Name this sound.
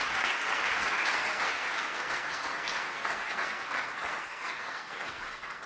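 applause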